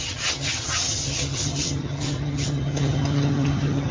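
Dried fenugreek leaves (kasuri methi) being crushed between the palms: dry rustling rubs repeating about three times a second, thinning out after a couple of seconds. A low steady hum underneath grows louder near the end.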